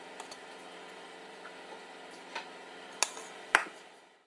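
Cake batter being emptied from a bowl into a lined baking pan: a few light clicks, then two sharp knocks of kitchenware about three and three and a half seconds in, over a steady hum. The sound cuts off just before the end.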